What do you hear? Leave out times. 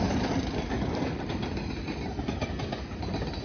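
Diesel freight train passing close by: locomotive engine running as the lead unit goes past.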